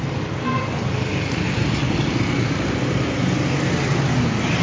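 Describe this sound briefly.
Street traffic: engines running and vehicles going by.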